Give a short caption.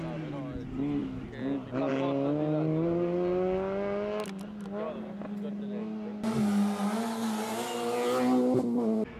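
Peugeot 106 competition car's engine revving hard and dropping back repeatedly as it is driven flat out through gear changes and tight turns, with tyres squealing at times. The sound breaks off abruptly several times and picks up again at a different pitch.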